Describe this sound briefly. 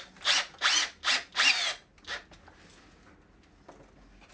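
Cordless drill working into a wooden board on a wall, run in short bursts of whirring with rapid trigger pulses.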